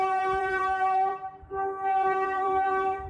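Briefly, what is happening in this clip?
WAP-4 electric locomotive's horn sounding as the train pulls out.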